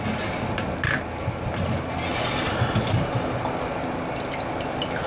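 Liquid solvent sloshing and dripping as an engine piston is fished out of a metal soaking can, with a few light clicks of metal against the can, the sharpest about half a second in.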